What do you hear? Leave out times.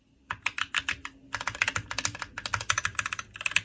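Fast typing on a 40% mechanical keyboard: a dense clatter of key strokes in runs with short breaks.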